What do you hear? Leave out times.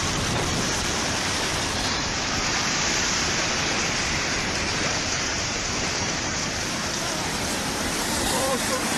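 Tsunami wave surging ashore, a steady heavy noise of rushing, churning water on a phone microphone.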